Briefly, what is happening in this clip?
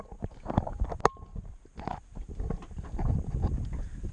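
Spinning reel being cranked and a fishing rod handled aboard a small boat, with scattered clicks and knocks against the hull.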